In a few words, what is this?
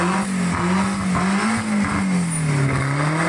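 truck engine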